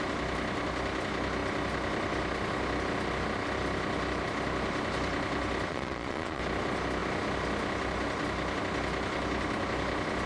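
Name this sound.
truck engine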